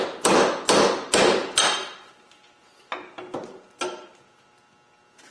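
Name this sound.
hammer and chisel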